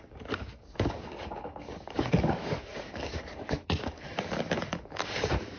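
Hands working at a stubborn cardboard box that will not open: irregular scraping and rustling with small knocks and clicks.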